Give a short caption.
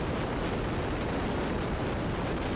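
Loud, steady rush of wind buffeting the microphone of a camera on a moving road vehicle, with the vehicle's running noise beneath.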